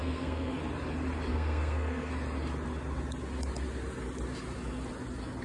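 Steady low rumble of outdoor traffic noise, with a few faint ticks in the second half.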